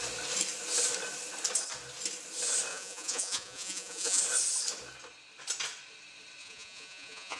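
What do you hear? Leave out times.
Small letterpress platen press running.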